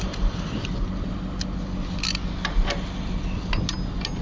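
Cat 225DLC excavator's diesel engine running steadily at low revs while its stick is brought down onto the bucket, with a scatter of sharp metal clinks from the pins and linkage.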